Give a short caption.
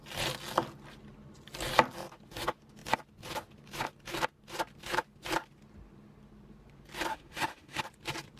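Chef's knife slicing through a quarter head of lettuce on a cutting board, each cut a crisp crunch. A few slow cuts come first.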